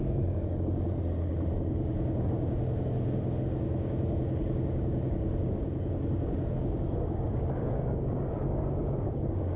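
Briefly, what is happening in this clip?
Motorcycle engine running at road speed, with wind rushing over the microphone.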